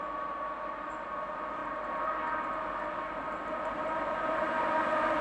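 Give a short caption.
Diesel locomotive at the head of a container freight train approaching, its engine running with a steady droning note that grows louder as it nears.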